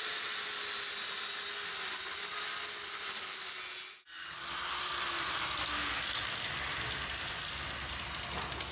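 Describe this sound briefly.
Power tools working on the steel axle housing in several short stretches.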